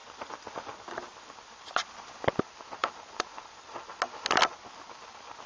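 Denatured-alcohol can stove burning under a pot of water, giving irregular crackles and sharp pops: scattered small ticks, then about seven loud pops from about one and a half seconds in, the loudest cluster near the end. The fuel is overflowing the stove and burning around its base.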